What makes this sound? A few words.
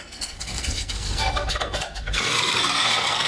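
airsoft gun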